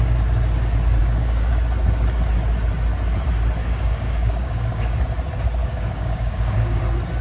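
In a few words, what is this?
bulldozer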